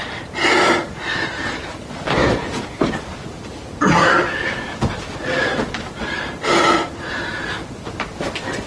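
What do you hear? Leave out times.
A man breathing hard through back-to-back burpees, deep in a long, exhausting set.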